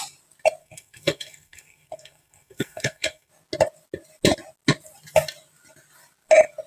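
A plastic spatula scraping and tapping inside a clear food-chopper jar to get out the ground nugget mixture: a string of short, irregular knocks and scrapes, the loudest one near the end.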